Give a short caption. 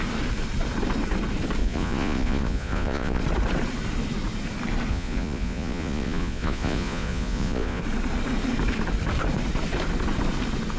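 Mountain bike riding fast down a dirt and gravel singletrack: steady rush of knobby tyres rolling over the dirt, mixed with wind on the mic and short rattles and knocks from the bike over bumps.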